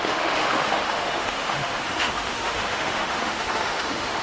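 Heavy rain falling on a river's surface: a steady, dense hiss of drops with scattered sharper ticks.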